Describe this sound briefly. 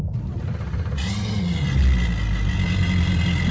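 Twin Mercury Racing 300 outboard engines revving hard.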